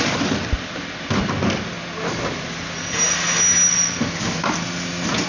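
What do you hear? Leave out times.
Rear-loading bin lorry standing with its engine running in a steady hum, over repeated knocks and clunks of plastic wheelie bins being wheeled to and tipped by the rear lift.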